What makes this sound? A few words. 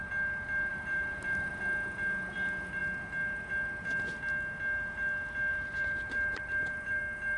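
crossing bell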